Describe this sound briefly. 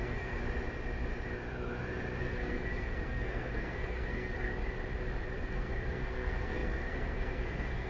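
A 50cc GY6 four-stroke scooter engine running at cruising speed, heard from the rider's seat with wind rushing over the microphone. A high whine rides on top of it, dipping briefly early on.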